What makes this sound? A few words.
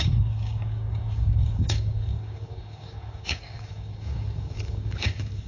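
knocks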